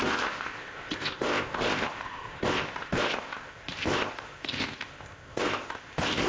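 Aerial firework shells bursting in quick, irregular succession, about a dozen sharp bangs over seven seconds, each trailing off briefly.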